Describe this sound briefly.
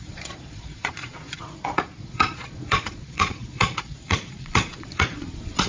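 A knife blade striking and cutting along a strip of bamboo.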